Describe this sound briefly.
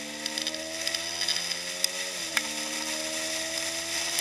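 2015 Yamaha YZF-R3's parallel-twin engine running under load on a race track, with wind rush over the bike.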